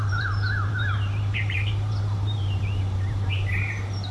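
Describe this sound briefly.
Small birds chirping and calling.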